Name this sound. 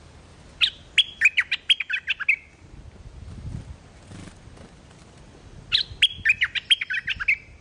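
bulbul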